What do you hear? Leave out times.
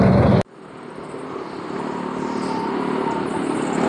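Onboard sound of a go-kart's engine running hard.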